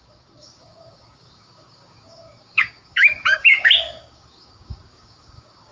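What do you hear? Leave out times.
Caged decoy bulbul singing.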